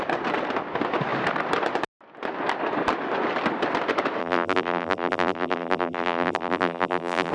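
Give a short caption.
Many fireworks and firecrackers going off at once, a dense unbroken crackle of overlapping pops and bangs.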